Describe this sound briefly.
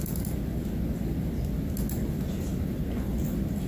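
Typing on a computer keyboard: scattered key clicks in short runs, over a steady low hum of room noise.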